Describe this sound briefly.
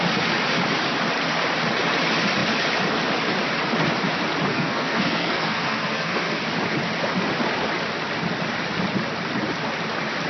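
Floodwater rushing steadily past in a fast, swollen creek.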